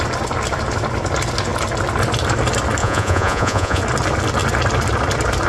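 Spicy Korean stew boiling hard in a pan: a dense, continuous bubbling with many small pops, over a steady low hum.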